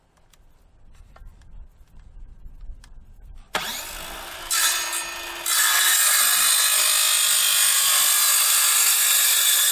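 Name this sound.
circular saw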